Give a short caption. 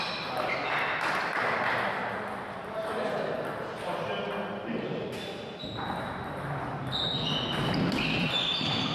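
Table tennis ball clicking on rubber-faced paddles and the table during rallies, each hit with a short high ping, in a large hall, with voices talking in between.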